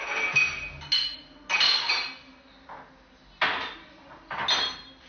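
Dishes and drinking glasses clinking and knocking together as they are handled: a series of sharp clinks about a second apart, some with a short ringing tone.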